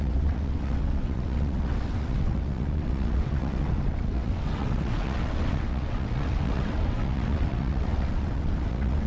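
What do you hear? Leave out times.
A boat under way: its engine runs steadily under the rush of water and wind buffeting the microphone.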